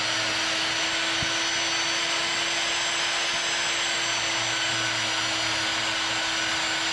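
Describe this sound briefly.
Vertical metal-cutting band saw running steadily as its blade cuts through the handle of a pneumatic air hammer.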